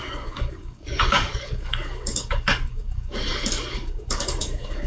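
Computer keyboard keys clicking, a few scattered, irregular keystrokes rather than steady typing, the sharpest about a second in.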